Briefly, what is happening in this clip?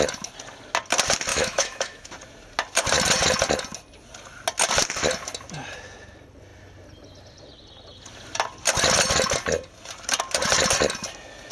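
Small four-stroke engine fed with oxyhydrogen (HHO) being pull-started again and again.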